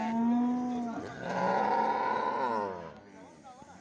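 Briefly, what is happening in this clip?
Cows mooing loudly.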